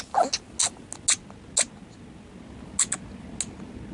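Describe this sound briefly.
Large land snail rasping bites off a carrot stick.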